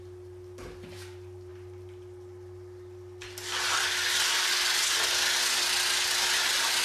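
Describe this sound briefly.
Cordless drill whining up in short rising bursts, again and again, as it backs the screws out of the wooden forms around a concrete countertop slab, in two spells with knocks between them.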